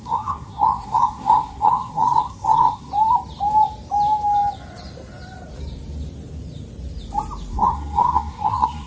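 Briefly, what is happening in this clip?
Bangkok-strain zebra dove (perkutut) cooing: four phrases, each a quick run of short coos that falls slightly in pitch.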